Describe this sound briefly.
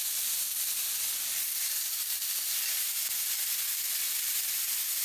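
Seasoned filet mignon steaks searing in hot oil in a cast-iron skillet.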